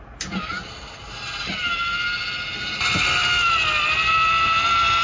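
Small 12-volt motor of a newly wired Fan-Tastic roof vent starting with a click, then running with a steady whine that gets louder about two and a half seconds in.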